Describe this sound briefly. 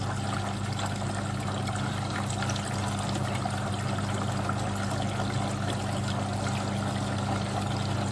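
Beko WMB81341LS washing machine running: water pouring and trickling inside it over a steady low hum.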